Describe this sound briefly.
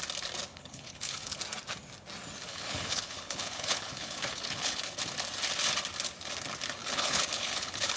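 Brown masking paper, plastic sheeting and painter's tape being pulled off an RV window and crumpled: an uneven run of crinkling and tearing that comes and goes with the handling.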